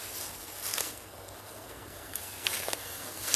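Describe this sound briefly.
Tall grass and brush swishing and twigs crackling as someone pushes through the undergrowth on foot.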